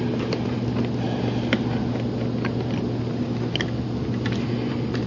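A few faint, sharp clicks and taps of a small screwdriver working a screw into an aileron servo hatch cover, over a low steady hum.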